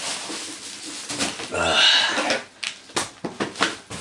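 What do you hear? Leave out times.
Bubble wrap and plastic packaging rustling and crinkling as it is pulled and handled.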